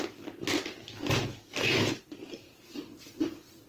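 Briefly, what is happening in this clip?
A milk-chocolate-coated pretzel being bitten and chewed.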